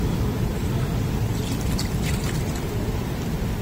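Water poured faintly from a bucket onto a carp lying in a padded unhooking cradle, wetting the fish, over a steady low rumble.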